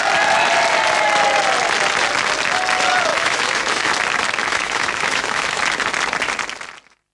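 Studio audience applauding after the band's final number, a dense steady clapping that cuts off suddenly about six and a half seconds in.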